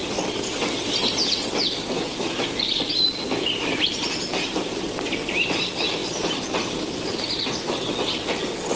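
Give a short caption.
Birds chirping, with many short calls scattered throughout, over the steady running noise of a moving train.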